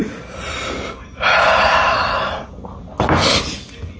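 A man breathing hard through his mouth from the burn of a Carolina Reaper pepper. A faint breath is followed by a louder, long hissing breath of about a second, then a short sharp gasp near the end.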